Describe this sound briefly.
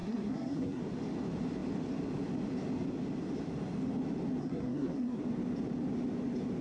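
Moscow metro 'Oka' train running, heard from inside the carriage: a steady rumble with a constant low hum.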